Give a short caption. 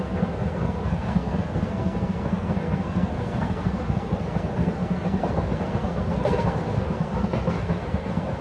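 LHB passenger coach running on the track, wheels rumbling steadily under the floor.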